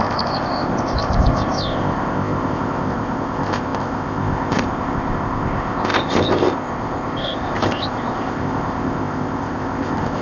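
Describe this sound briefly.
Windy city outdoor ambience: a steady rush of wind and distant traffic.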